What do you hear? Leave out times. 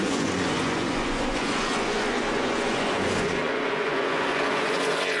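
Several Stadium Super Trucks' V8 engines racing as a pack, their pitch rising and falling again and again as the drivers rev and shift.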